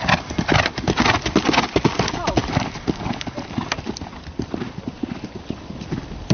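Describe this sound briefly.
A ridden horse cantering on grass.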